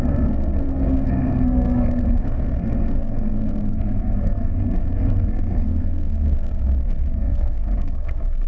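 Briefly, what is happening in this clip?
A buggy's engine running steadily under a heavy low rumble.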